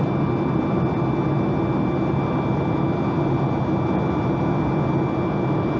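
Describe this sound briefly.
Steady in-flight cabin drone of a Boeing 737 MAX 8 heard from a window seat by the wing: the hum of its CFM LEAP-1B turbofan engines and rushing air, with a thin steady whine over it.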